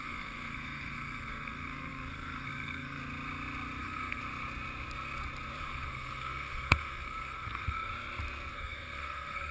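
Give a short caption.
Dual-sport motorcycle engine running with wind noise on the helmet microphone.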